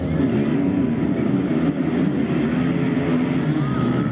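A pack of motocross dirt bikes launching off the start line together, engines revving hard as they accelerate up the track. One engine's pitch rises near the end.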